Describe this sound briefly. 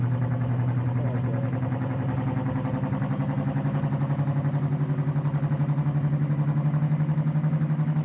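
Turbocharged diesel engine of a Pro Stock pulling tractor running steadily at idle.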